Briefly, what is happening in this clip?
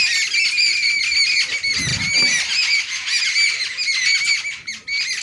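Many small birds chirping at once, a dense, unbroken chatter of short high chirps, with a couple of faint low knocks from hands at work.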